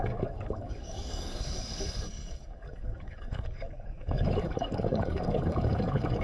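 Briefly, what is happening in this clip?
Scuba diver breathing through an open-circuit regulator underwater.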